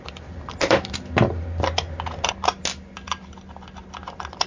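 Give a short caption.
Small metallic clicks, taps and scrapes as a screwdriver backs out the bottom-plate screws of a die-cast aluminium Hammond 1590BB pedal enclosure, the screws are set down on the table and the plate is taken off.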